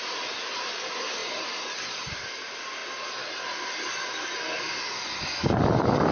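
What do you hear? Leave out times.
Hand-held hair dryer running steadily, blowing air with a faint steady whine.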